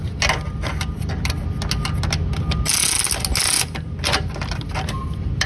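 Small metal clicks and taps of hand tools working on the engine, with a loud burst of rapid ratchet clicking about two and a half seconds in that lasts about a second.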